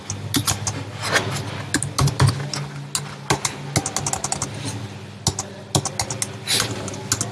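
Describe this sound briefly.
Computer keyboard being typed on: faint, irregular keystrokes coming in quick runs with short pauses between them, over a faint steady low hum.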